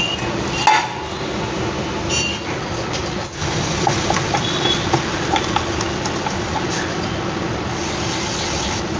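A single sharp knock about half a second in, then a wooden rolling pin rolling out spinach chapati dough on a wooden board, making a steady soft rubbing with a few light taps.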